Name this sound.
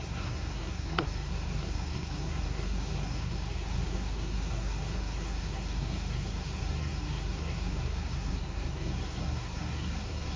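metal tools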